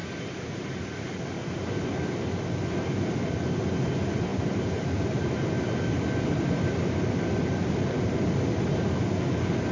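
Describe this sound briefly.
Lockheed L-1011 TriStar jet airliner heard from the flight deck on the runway.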